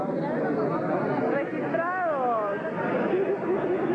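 Many people talking at once in a room, a steady hubbub of conversation, with one voice rising and falling in pitch about two seconds in.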